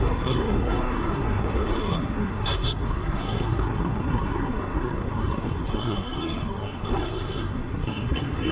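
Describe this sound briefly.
Motorcycle riding slowly through city traffic: the Bajaj Pulsar RS 200's single-cylinder engine running under a steady rumble of traffic.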